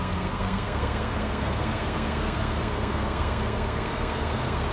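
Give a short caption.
The Toyota FJ62 Land Cruiser's newly swapped engine.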